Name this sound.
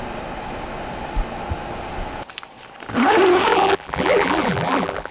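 tent zipper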